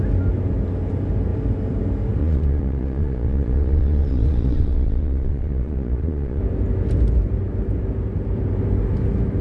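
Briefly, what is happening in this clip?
Car cabin noise while cruising at highway speed: a steady low rumble of engine and tyres on the road with a faint steady hum, broken by a few short sharp clicks.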